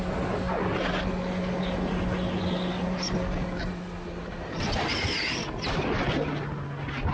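Yamaha motorcycle's engine running at a steady cruise under heavy wind rush. About four and a half seconds in, the engine note drops lower as the throttle is rolled off and the bike slows.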